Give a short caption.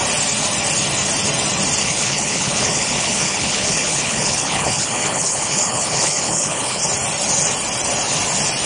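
Gas torch flame hissing steadily as it heats the clamped body of a bent Record 010 rebate plane to straighten it.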